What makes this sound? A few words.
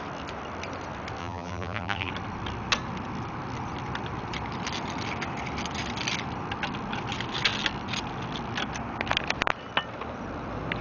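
background noise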